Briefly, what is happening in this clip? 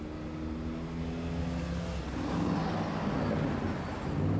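Car engines on a city street as cars drive past one after another.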